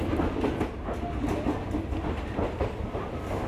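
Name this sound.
train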